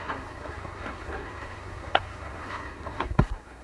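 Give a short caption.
A few scattered knocks and clicks of a door and footsteps as men hurry out of a room. Under them runs the steady low hum of an old film soundtrack.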